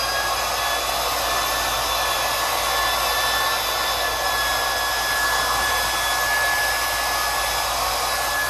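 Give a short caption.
Small battery-powered handheld air pump clicked on.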